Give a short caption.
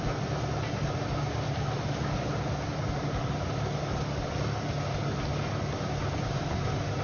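A steady low drone of a running engine or motor, even in level throughout.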